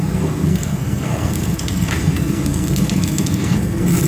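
Maize-flour roti frying in oil in a nonstick pan: a steady sizzle with a few light clicks of the knife and spatula against the pan. About three and a half seconds in, the roti is flipped and the sizzle grows louder as the raw side meets the hot oil.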